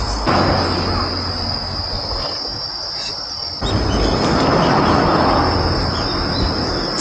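Insects, crickets, chirring in one steady high tone, under a rushing noise that gets louder about three and a half seconds in.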